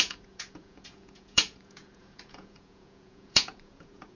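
Side cutters snipping off component leads on the solder side of an ATX power-supply circuit board: three sharp snips a second or two apart, with a few fainter clicks between them.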